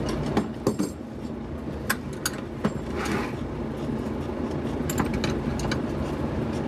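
Metal hand tools clinking and rattling in scattered sharp clinks as a wrench is sought from a wrench set, over a steady low mechanical hum.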